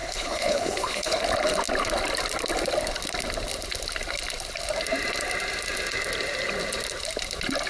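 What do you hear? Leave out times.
Underwater sound picked up by a submerged GoPro: water moving and bubbling, with scattered crackling clicks throughout.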